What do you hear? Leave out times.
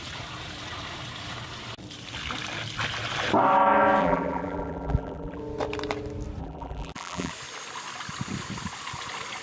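Water running from an outdoor tap and splashing as produce is washed under it.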